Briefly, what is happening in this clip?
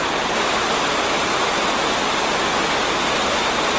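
Steady rain, an even hiss with no breaks or changes.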